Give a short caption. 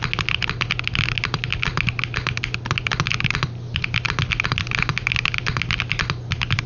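Fast typing on a NightOwl60 custom mechanical keyboard with factory-lubed HMX FJ400 linear switches, GMK Frost Witch keycaps, an FR4 plate and 70A O-ring mounting.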